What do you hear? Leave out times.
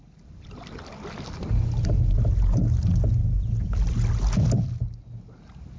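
Water splashing off a kayak paddle's blades in three loud bursts, with quieter gaps between, over a low rumble on the microphone.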